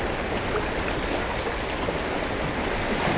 Bd Stephanopoli de Comene, Ajaccio, France - les Sanguinaires Ajaccio
wave and water sound
Captation ZOOM H6